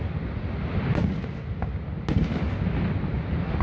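Aerial fireworks shells bursting: about five sharp bangs, roughly a second apart, over a steady low rumble.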